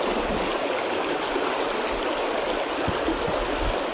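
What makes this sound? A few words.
river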